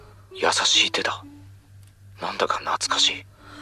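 A voice whispering, in two short breathy bursts: one about half a second in, the other about two and a half seconds in.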